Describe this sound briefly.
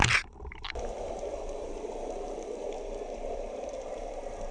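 Underwater sound from a spearfisher's camera: mostly a low hiss with faint ticks.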